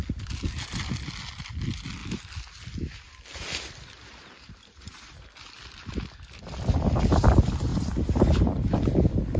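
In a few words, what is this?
wind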